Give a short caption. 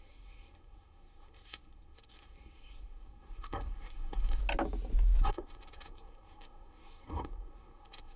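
Small knife peeling and cutting a raw potato by hand: a run of short scraping cuts and clicks, with chunks dropping into a metal camping pot.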